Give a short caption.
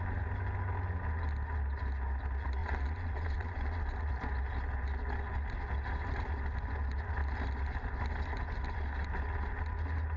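Polaris RZR side-by-side engine running steadily as it drives along a rough dirt road, a continuous drone with a strong low rumble.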